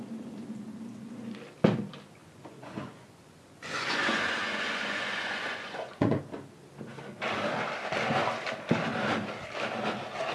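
Rinse water trickling off pigeon peas into a stainless-steel sink, with a sharp knock about one and a half seconds in. Then a kitchen tap runs steadily into a plastic bowl of peas, with another knock midway and uneven splashing as the peas are rinsed.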